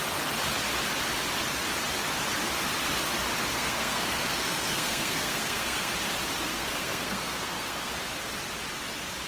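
Steady rush of flowing water, a little quieter near the end.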